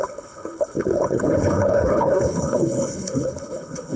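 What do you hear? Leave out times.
A diver breathing underwater.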